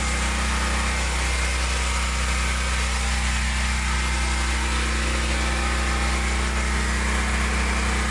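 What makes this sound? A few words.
generator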